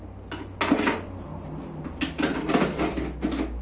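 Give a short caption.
Scissors handled at the hair in hairdresser play.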